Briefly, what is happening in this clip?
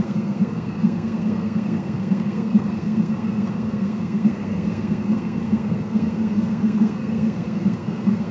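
Cabin noise of a Cessna Citation X taxiing: its rear-mounted Rolls-Royce AE 3007 turbofans running at low power, a steady low drone with a thin high whine over it.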